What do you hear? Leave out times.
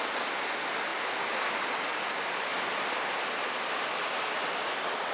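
Small sea waves breaking and washing up on a sandy beach: a steady, continuous surf hiss.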